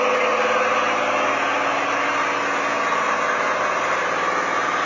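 Heavy truck's diesel engine running steadily as the truck crawls through mud.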